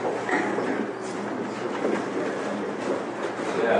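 Crowd murmur in a busy room: many indistinct voices blending into a steady hubbub, with a few faint clicks.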